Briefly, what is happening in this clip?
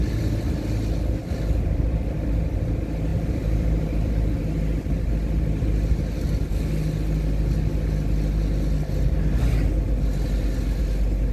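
Steady engine hum and road rumble from a vehicle driving along a paved road.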